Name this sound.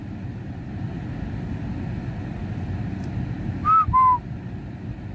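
whistling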